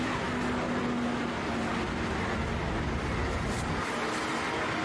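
Steady background din of a busy outdoor street market, an even wash of noise with no single sound standing out.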